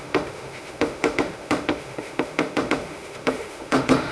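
Chalk writing on a blackboard: a quick, irregular run of sharp taps and short scrapes, about four a second, as characters are written.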